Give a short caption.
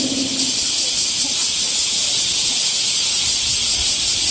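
Summer cicada chorus: a steady, high-pitched hiss with a fast pulsing beat.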